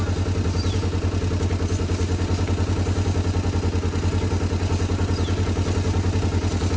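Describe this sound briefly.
Polaris side-by-side utility vehicle's engine idling steadily, an even low hum.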